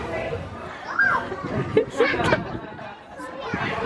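Indistinct voices and children chattering in a crowd, with one short rising-and-falling vocal sound about a second in.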